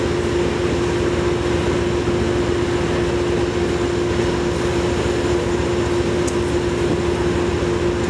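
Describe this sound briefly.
Metro-North train of Shoreliner coaches standing at the platform, giving a steady, loud hum with one constant tone.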